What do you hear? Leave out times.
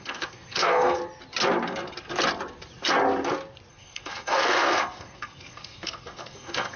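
A long steel pry bar clinking, knocking and scraping against a semi truck's wheel hub as the old leaking hub seal is levered out of its bore: irregular metal knocks.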